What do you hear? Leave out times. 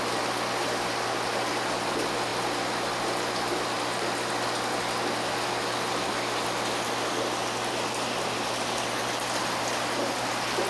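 Steady splashing and running water from aquarium filtration, with a faint low hum from the pump underneath.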